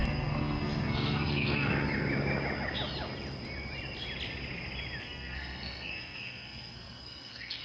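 Birds chirping with a steady high insect buzz, over a low rumble that slowly fades away.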